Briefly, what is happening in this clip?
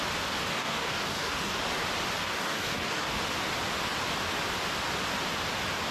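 Steady, loud rush of fast-flowing water tumbling over rocks.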